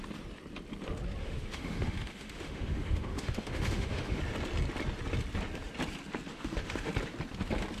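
Mountain bike rolling fast down rocky singletrack: wind rushing over the camera microphone, with the tyres and frame rattling and knocking over stones throughout.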